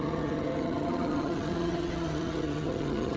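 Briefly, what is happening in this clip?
Kawasaki ZX-10R inline-four engine pulling under way.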